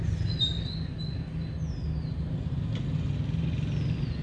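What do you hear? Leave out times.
Steady low rumble of vehicle traffic.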